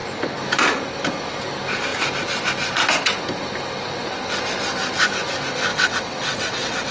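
A long knife blade scraping repeatedly across a block of dark chocolate, shaving off curls: a run of short, dry scrapes, with a couple of sharper knocks about a second in and about three seconds in.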